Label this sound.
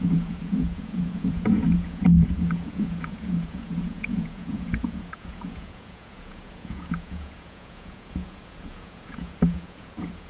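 kayak hull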